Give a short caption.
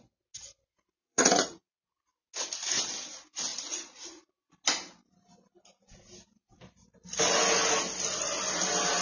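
A few scattered knocks and clicks.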